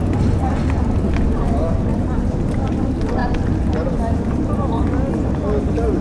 Grajski trg, Maribor, Slovenia - corners for one minute
one minute for this corner - grajski trg, hotel orel, entrance on the left side